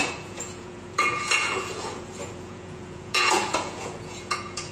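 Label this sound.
pot stirring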